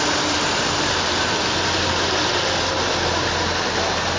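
Steady wash of water and traffic noise from a flooded street, with a motorised rickshaw wading through the floodwater.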